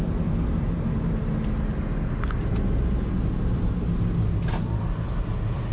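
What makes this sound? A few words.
car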